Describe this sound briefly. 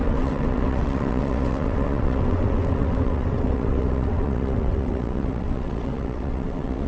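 2009 Chevy Traverse's 3.6-litre direct-injection V6 running under load on the road, heard from inside the cabin, its pitch slowly rising and falling with engine speed.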